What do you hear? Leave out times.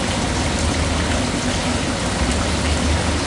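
Steady rain falling, an even hiss with a few faint ticks of drops, over a low, uneven rumble.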